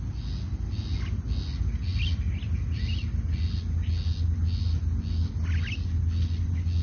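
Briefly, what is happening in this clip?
Javan mynas calling with short, scattered chirps over a steady high insect drone.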